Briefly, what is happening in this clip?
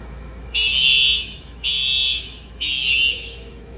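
Simplex TrueAlert fire alarm horns sounding the temporal-three evacuation signal: three short, loud horn blasts.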